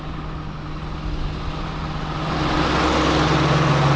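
John Deere 8330 tractor's six-cylinder diesel engine running with a steady low hum and a faint high whine, growing louder over the last second and a half as it comes close.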